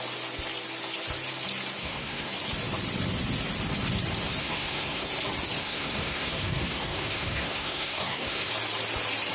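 Heavy rain pouring onto trees and a waterlogged gravel yard, a steady loud hiss, with a low rumble swelling through the middle.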